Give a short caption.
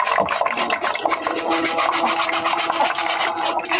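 Wire-mesh kitchen sieve rasping in quick, rapid strokes as fingers rub batter through the mesh.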